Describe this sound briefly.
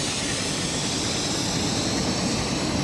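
A live-steam ride-on miniature train passing.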